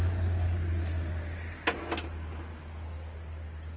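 Two short, sharp metal clicks about two seconds in, the removed steel pin knocking against the steel wheel-lift arm, over a steady low rumble.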